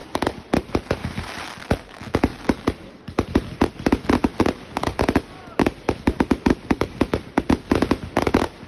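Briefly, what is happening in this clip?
Fireworks finale.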